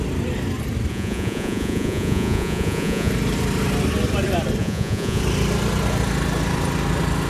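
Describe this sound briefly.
Motor scooter engine running steadily with a low rumble, under people's voices.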